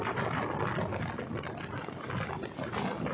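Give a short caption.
Train running across a steel truss bridge, heard from an open coach door: a steady loud rumble with quick clattering throughout.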